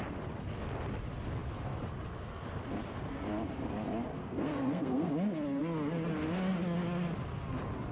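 Two-stroke engine of a Yamaha YZ 144 motocross bike revving up and down as it is ridden, its note rising and falling several times, with a heavy rush of wind on the helmet camera's microphone.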